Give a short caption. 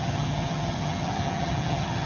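Kobelco SK220 excavator's diesel engine running steadily under load as it digs, with a steady whine over the engine drone.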